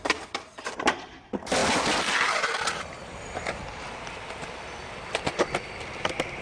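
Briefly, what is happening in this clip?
Skateboard sounds: the board clacking and knocking on concrete.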